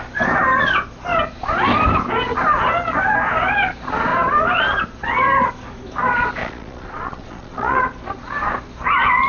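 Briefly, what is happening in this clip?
A litter of bulldog puppies whimpering, with many short high-pitched cries overlapping all the way through. A faint steady hum runs underneath.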